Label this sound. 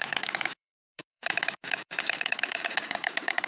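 stork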